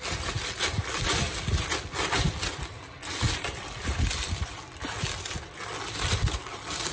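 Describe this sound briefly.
Thin plastic bread bag crinkling and rustling with many sharp crackles as it is handled and opened.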